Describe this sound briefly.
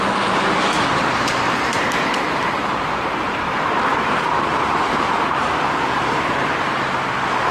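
Road traffic from a city street: a steady wash of car noise that swells several times as vehicles pass.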